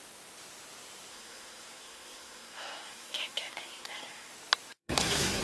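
A person whispering for about two seconds over faint room hiss, then a sharp click. An abrupt cut leads to the steady low rumble of a car interior.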